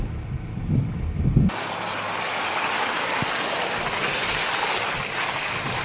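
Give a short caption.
Mercedes-Benz GLK driving on a dirt track: uneven low rumbling and wind buffeting on a camera mounted by the wheel.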